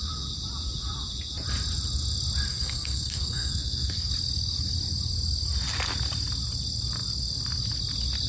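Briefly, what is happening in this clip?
A steady, high-pitched chorus of insects.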